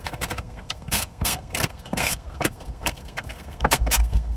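A pen scratching on cardboard in short, uneven strokes as it traces around a steel gas pedal, with small clicks of the pedal shifting on the board and a dull bump about four seconds in.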